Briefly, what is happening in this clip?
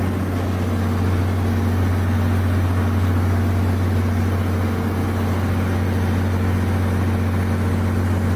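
Allis-Chalmers 670 T 426-cubic-inch turbocharged diesel driving a 100 kW Onan generator, running steadily as it warms up after a cold start. The engine had been under water, and its oil still holds water.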